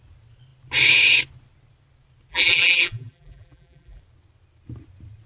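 Barn owlets giving raspy hissing calls, two of them, each about half a second long.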